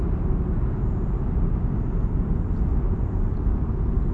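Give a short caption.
Steady low rumble of vehicle traffic, even throughout, with nothing sudden standing out.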